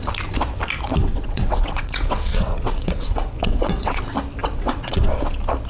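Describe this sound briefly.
Close-miked chewing: a steady run of wet mouth smacks, bites and crunches from someone eating spiced mutton intestine (boti) and khichdi by hand.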